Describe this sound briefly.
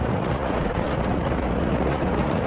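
Steady wind rush on the microphone of a moving motorcycle, with the motorcycle's engine and road noise mixed in underneath.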